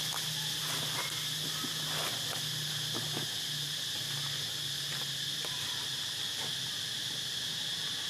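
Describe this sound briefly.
Insects droning steadily in forest.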